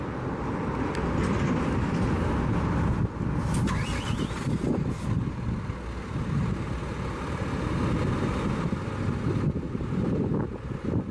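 Diesel engine of a Hino 338 grapple truck, a 260 hp Hino J08E, running as the truck drives slowly up and comes to a stop. A short rising whine sounds about four seconds in.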